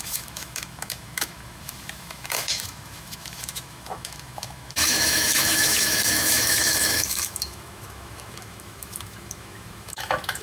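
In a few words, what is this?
water tap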